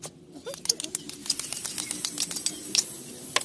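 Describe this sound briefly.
Metal spatula clicking and scraping against a wok, stir-frying bitter gourd with corned beef and egg, over a steady hiss of frying.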